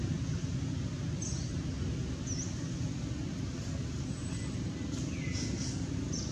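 Steady low outdoor rumble with several short, high bird chirps scattered through it, a few of them sweeping downward.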